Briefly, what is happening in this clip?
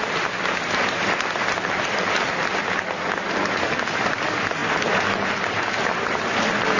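A church congregation applauding: dense, steady clapping from many hands.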